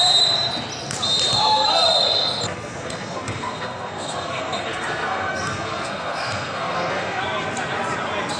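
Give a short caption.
Basketball game in a large, echoing gym: the ball dribbling on the hardwood court amid spectators' and players' voices.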